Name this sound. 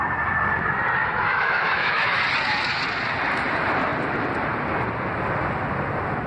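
jet aircraft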